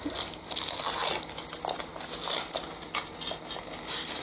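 Foil wrapper of a Kinder Surprise egg crinkling as it is peeled off the chocolate egg by hand, in quick irregular crackles.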